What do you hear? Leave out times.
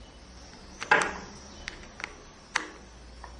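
Screwdriver driving the screw that closes a red plastic tape-binder head, with handling clicks and knocks of the tool and plastic part.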